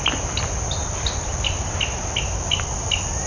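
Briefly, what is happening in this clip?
Insects shrilling steadily at a high pitch.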